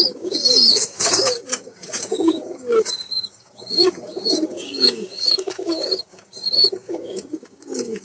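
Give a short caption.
Fancy pigeons cooing in a loft, with low, wavering coos overlapping throughout and scattered sharp clicks and knocks.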